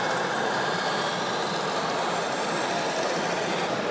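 A scale RC heavy-haulage truck's engine sound running steadily, an even, dense noise with no breaks.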